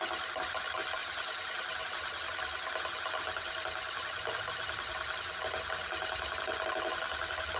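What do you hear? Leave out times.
Euler's disk, a heavy metal disk, spinning and rolling on its edge on its mirror base: a steady, rapid whirring rattle of metal on glass that just keeps going.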